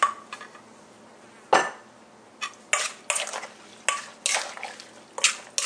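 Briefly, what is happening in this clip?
Wooden pestle pounding in a clay mortar, with a spoon turning the mix between strokes.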